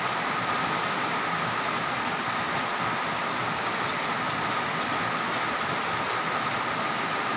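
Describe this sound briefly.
Heavy rain falling as a steady, even hiss, with a thin steady high tone running through it.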